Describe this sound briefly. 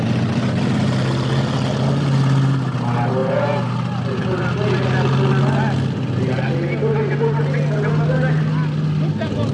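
Engines of full-size demolition derby cars running and revving on a dirt arena, a loud, steady drone whose pitch shifts now and then.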